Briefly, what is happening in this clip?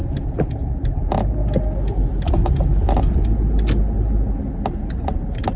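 Low, steady cabin rumble of a 2012 Toyota RAV4 under way, with irregular light clicks and jingling rattles throughout.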